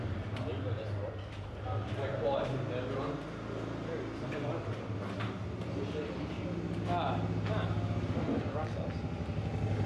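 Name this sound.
quad bike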